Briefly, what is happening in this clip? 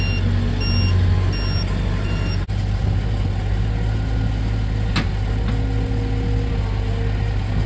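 Skid-steer loader engine running loudly while it dumps feed.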